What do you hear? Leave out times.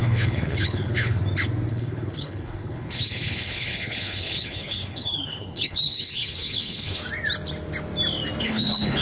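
Caged female sunbird singing: repeated thin, high chirps and quick sweeping notes.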